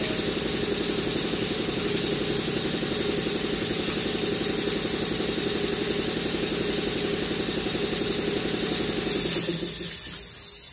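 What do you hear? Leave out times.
A steady mechanical drone from a running machine, with a few faint clicks.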